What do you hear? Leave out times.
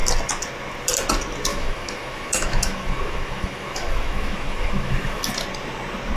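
Keystrokes on a computer keyboard.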